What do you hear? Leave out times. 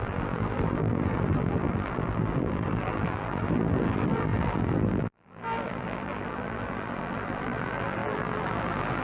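Road traffic noise: motorcycle and truck engines running around a roadside checkpoint, with voices mixed in. It comes in several segments separated by brief drops to silence.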